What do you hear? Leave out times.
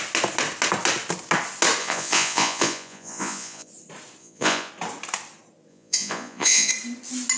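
A metal fork jabbing repeatedly into pizza dough.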